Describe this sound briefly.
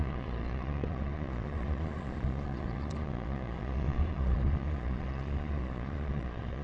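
Steady rush of the Wadi Darbat waterfall in heavy flow, picked up with a phone's zoom-in microphone aimed at the falls.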